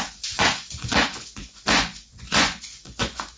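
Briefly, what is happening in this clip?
Kitchen knife dicing an onion on a plastic cutting board.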